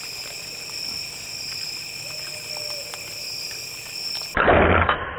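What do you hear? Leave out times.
Night insects, crickets or katydids, trilling steadily on two high pitches.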